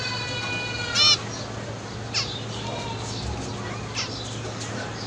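Zebra finches calling: one long held note for about a second and a half ends in a short, louder wavering note. Three short falling chirps follow, spread over the next few seconds.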